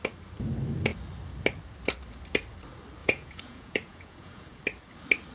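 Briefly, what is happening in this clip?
Sprue cutters snipping white plastic model-kit nacelle parts off their sprue.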